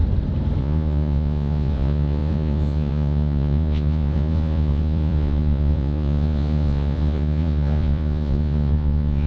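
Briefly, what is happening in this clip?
A sailboat's engine running steadily, heard as a low, even hum inside the cabin, with a rushing noise over it.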